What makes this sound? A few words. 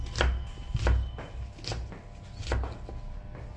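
knife chopping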